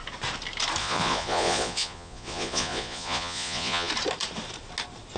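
Handling noise: fabric rustling against the canvas tent wall as the stove jack is held up to it, with scattered light clicks and knocks.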